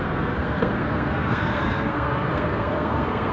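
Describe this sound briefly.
Fire-service emergency sirens wailing.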